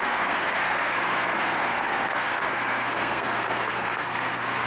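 Audience applauding: steady, dense clapping that eases slightly toward the end.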